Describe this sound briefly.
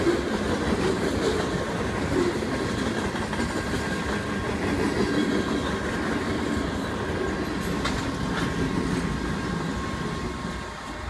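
Freight cars of a BNSF manifest train rolling past close by: steel wheels clattering over the rails, with occasional sharp knocks and a steady high ringing tone underneath.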